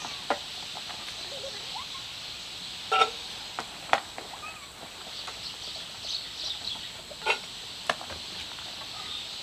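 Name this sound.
cat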